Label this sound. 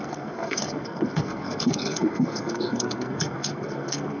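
paper rustling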